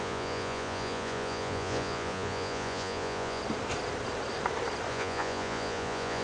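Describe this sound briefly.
Honeybees buzzing at an open hive, a steady faint hum.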